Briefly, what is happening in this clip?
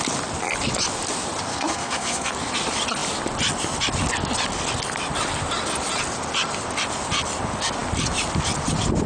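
Pomeranian whimpering and yipping in many short, high chirps, begging for a stick.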